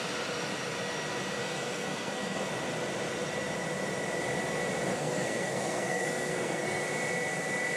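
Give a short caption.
Airbus A320's twin IAE V2500 turbofan engines running at taxi power as the airliner rolls past.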